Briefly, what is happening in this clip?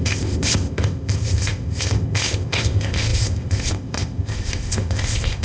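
A deck of tarot cards being shuffled by hand: a steady run of quick, irregular card snaps and riffles.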